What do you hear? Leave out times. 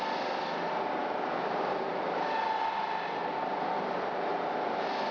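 Robot-driven polishing wheel spinning against a tubular steel seat frame.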